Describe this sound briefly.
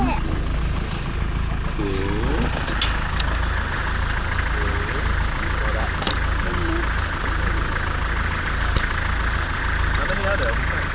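Vehicle engine idling with a low, steady rumble.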